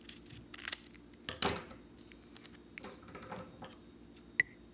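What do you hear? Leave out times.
Scissors cutting open the shiny foil wrapper of a Pokémon booster pack: crinkling and tearing in scattered bursts with sharp snips.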